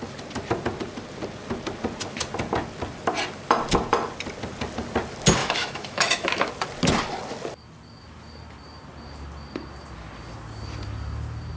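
A quick, irregular run of sharp clicks and knocks. About seven and a half seconds in, the sound cuts to a quieter stretch: an even, high chirp pulsing about twice a second over a low hum.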